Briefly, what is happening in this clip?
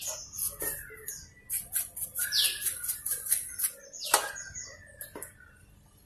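Metal bicycle parts being swished and knocked about by hand in a tin of cleaning liquid: splashing and clinking.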